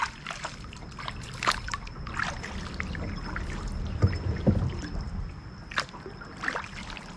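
Small kayak moving through the water: irregular splashes and drips, with sharp knocks now and then, over a steady low rumble. A thin, steady high tone runs behind it.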